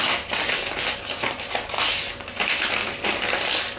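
Newspaper-print wrapping paper rustling and crinkling as a sheet is picked up, handled and folded by hand, in a series of quick rustles and crackles.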